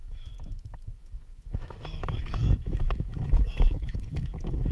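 Water sloshing and splashing against a plastic kayak hull, with many knocks and bumps on the hull, louder from about two seconds in.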